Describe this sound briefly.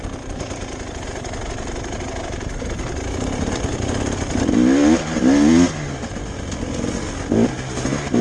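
Enduro motorcycle engine heard from on the bike, running under load on a rough dirt trail.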